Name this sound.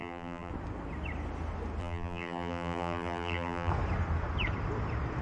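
traffic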